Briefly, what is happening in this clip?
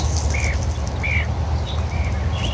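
Songbirds calling in the background: a string of short chirps.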